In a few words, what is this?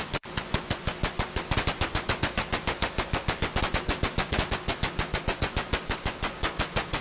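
bat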